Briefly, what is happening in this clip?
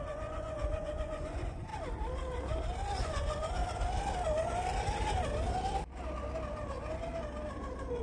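Electric drive motor and gearbox of a 1/10 scale RC rock crawler (RGT EX86110 chassis) whining as it crawls over rock.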